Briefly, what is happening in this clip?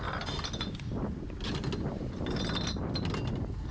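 Glass bottles clinking and knocking against each other over and over, irregularly, as they are picked out of a plastic tub of empties for a bottle-return machine.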